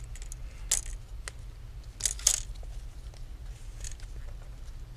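Thin metal pry tool scraping and clicking against the edge of an MSI GF65 laptop's screen bezel as it is worked under a bezel held on by double-sided tape. There are a few sharp clicks, the loudest a pair about two and a half seconds in.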